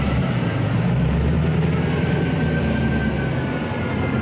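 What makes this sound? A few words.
car engine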